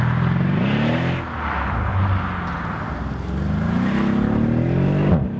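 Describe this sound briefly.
Mercedes-Benz SL63 AMG's 5.5-litre twin-turbo V8 exhaust revving and accelerating hard. The pitch climbs and drops back again and again.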